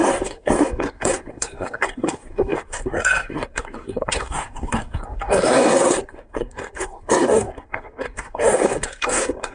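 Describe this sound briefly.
Close-miked eating of thick noodles: repeated wet slurps and chewing in irregular bursts, with chopsticks now and then scraping the ceramic bowl.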